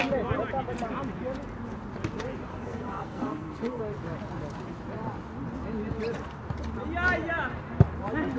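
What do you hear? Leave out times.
Players shouting and calling to each other across a field, the voices not close, with scattered sharp thuds in between.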